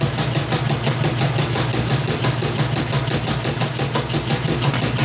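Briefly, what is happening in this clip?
Whirlpool top-load washing machine agitating a load of towels and clothes in water: a steady churning with a rapid, regular pulse over a constant motor hum.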